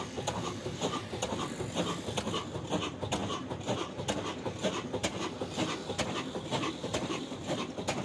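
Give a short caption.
Old 20 hp stationary diesel engine running steadily, with an even, rapid mechanical clatter.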